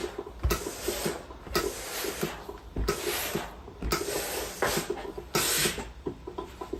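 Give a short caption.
A clothes iron being pressed and slid over a damp pressing cloth on crochet work.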